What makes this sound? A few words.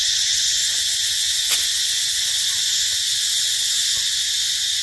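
insects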